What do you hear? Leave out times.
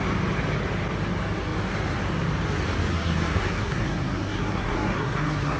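Road traffic noise: a steady rumble of passing engines whose pitch drifts as vehicles come and go, with no sharp knocks or clicks.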